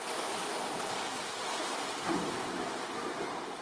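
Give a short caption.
Steady rush of running water, with a few faint low soft thuds.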